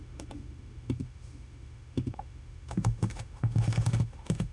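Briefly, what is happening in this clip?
Typing on a computer keyboard in short bursts of quick keystrokes.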